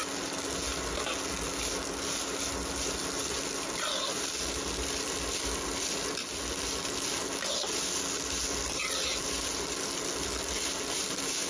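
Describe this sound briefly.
A perforated steel spatula stirs poha with vegetables in a metal kadhai over a light frying sizzle.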